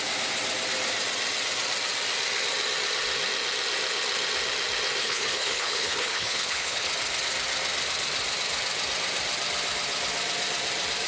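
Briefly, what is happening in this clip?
Newly rebuilt 383 Mopar big-block V8 idling steadily on an engine stand.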